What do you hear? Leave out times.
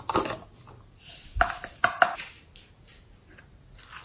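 Hands opening small plastic toy capsules and tipping beads and glitter onto slime.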